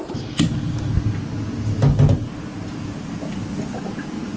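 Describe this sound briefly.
A thermos water bottle being handled.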